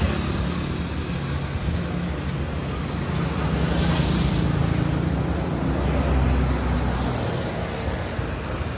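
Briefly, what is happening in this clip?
Motor vehicle engines running steadily.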